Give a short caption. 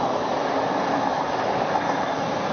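Freightliner Class 70 diesel locomotive 70004 approaching and passing with a long container freight train.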